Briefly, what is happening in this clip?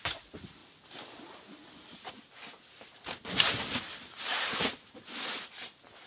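Bedding handled on a folding camp cot: scattered light taps and knocks.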